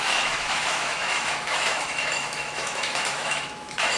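Coffee beans being crushed in a stainless-steel hand coffee grinder as its crank is turned: a steady, dense crunching and crackling, with a brief break near the end.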